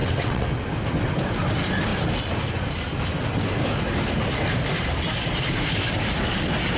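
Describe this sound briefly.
Container flat wagons of a freight train rolling past close by: a steady rumble of steel wheels on the rails with a running clatter of clicks from the wheels.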